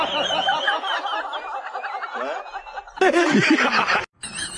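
Snickering, chuckling laughter in quick repeated bursts, which stops abruptly a little after four seconds in.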